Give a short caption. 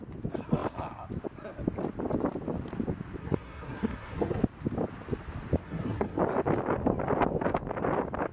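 Paint-smeared boxing gloves repeatedly smacking bare skin, with irregular thuds and feet shuffling on dry grass, and voices grunting and laughing.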